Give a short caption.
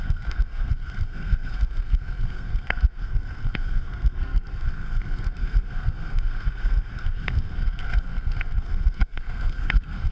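Mountain bike riding over a gravel and dirt trail: steady wind rushing over the microphone with the rumble of tyres on loose ground, and frequent sharp clicks and rattles from the bike over bumps.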